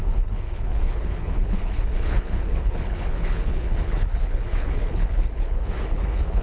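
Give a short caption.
Freight train cars rolling past at close range: a steady loud rumble with scattered clicks from the wheels on the rails. Among the cars are a lumber-loaded centerbeam flatcar and open-top gondolas.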